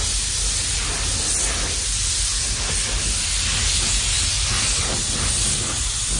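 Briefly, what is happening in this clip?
Compressed-air paint spray gun hissing steadily as it lays on the finish coat of red paint, over a steady low hum.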